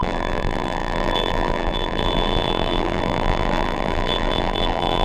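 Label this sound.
riding lawnmower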